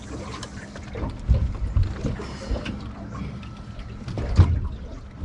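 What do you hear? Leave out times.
Water slapping and sloshing against a small fishing boat's hull, with scattered knocks and thumps of gear and footing on the deck and a faint steady hum underneath.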